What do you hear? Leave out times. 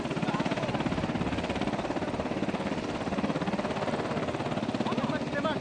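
Israeli Air Force UH-60 Black Hawk helicopter running close by, a loud steady rush of rotor and turbine with a rapid rotor beat.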